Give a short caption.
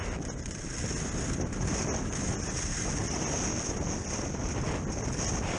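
Wind buffeting the microphone of a body-worn camera on a kite skier moving fast over snow: a loud, steady rush heaviest in the lows, with a steady high hiss above it.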